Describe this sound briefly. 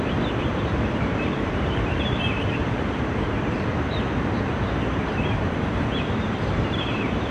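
Steady outdoor ambience: a low, even rumble like distant traffic, with small birds chirping faintly now and then.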